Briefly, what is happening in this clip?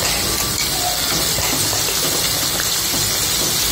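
Hot oil bubbling and crackling faintly around maida-coated chaap pieces deep-frying in a kadai, with scattered small ticks.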